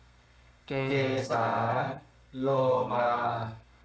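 A man's voice slowly chanting two Pali words, 'kesā' then 'lomā' (head hair, body hair), each drawn out for about a second. They are the first of the five basic meditation objects, recited one at a time.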